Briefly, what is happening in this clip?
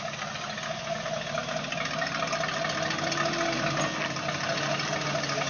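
1957 Chevrolet Bel Air's engine running at a steady idle as the car rolls slowly past.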